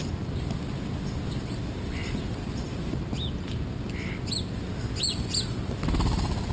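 A few faint, short bird chirps with quick pitch sweeps, coming in a loose cluster through the middle, over quiet background hiss. A brief low rush of noise sounds just after the start, and a louder one near the end.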